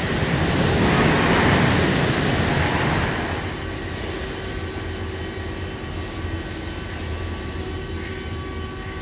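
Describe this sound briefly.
Water spraying from the nozzles of a WashTec SoftCare2 Pro rollover car-wash gantry onto a car, a loud steady hiss that swells and eases.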